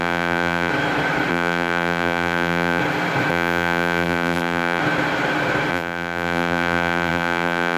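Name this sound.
lathe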